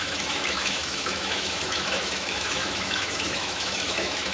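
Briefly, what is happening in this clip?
Bath tap running steadily, pouring water into a bathtub that is already full.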